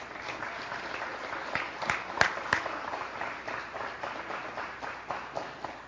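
Audience applauding, starting suddenly and fading out near the end. A few sharp, louder claps close to the microphone stand out a little after one and a half seconds in.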